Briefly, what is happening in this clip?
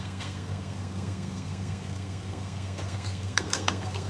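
Metal spoon stirring and clinking against a pan of lentil dal, with several sharp clatters of metal on metal.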